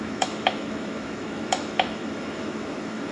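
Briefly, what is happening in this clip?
Push-button switch on a rechargeable COB LED camping lantern clicking as it is stepped through its light modes.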